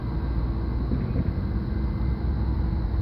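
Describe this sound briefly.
Low rumble building as a CSX diesel freight train approaches.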